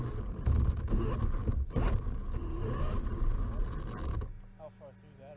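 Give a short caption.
Onboard sound of a Traxxas Slash RC truck driving over rough pavement: its electric motor and drivetrain whine rises and falls with the throttle over a heavy rumble of tires and chassis.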